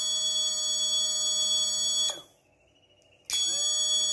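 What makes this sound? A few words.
alarm buzzer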